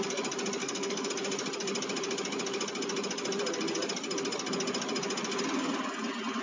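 Caterpillar HEUI injector firing on a diesel injector test bench, a fast, even mechanical rattle over the steady running of the bench's drive and high-pressure oil pump. The rattle fades near the end as the test is stopped.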